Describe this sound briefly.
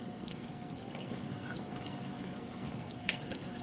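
Breaded flounder frying in oil in a skillet: faint, irregular crackles and pops of spitting oil.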